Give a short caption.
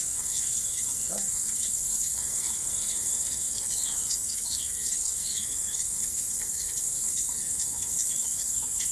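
Steady, high-pitched chorus of insects, with many short bird chirps and calls scattered over it.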